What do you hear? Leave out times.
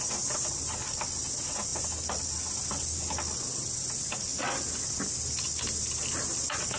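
Hand ratchet clicking in short runs while bolts on the radiator fan mount of a Yamaha Viking side-by-side are done up.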